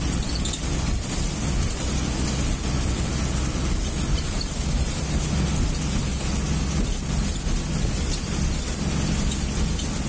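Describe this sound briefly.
Bus engine running and road noise heard from inside the cabin as it drives.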